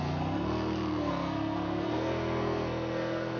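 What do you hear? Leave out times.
Formula Offroad buggy's engine revving hard under load as it climbs a steep dirt hill, its pitch rising and falling with the throttle.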